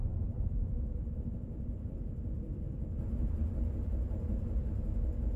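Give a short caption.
Low, steady rumbling ambience with a faint steady hum above it, opening with a brief loud thud.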